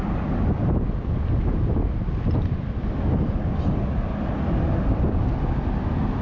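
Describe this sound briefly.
Wind buffeting the microphone in a steady, gusty rumble, over surf breaking on a rocky shore.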